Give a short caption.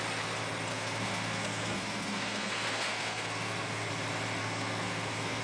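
Hydraulic vibratory pile hammer clamped to a steel pile column, running with a steady mechanical drone.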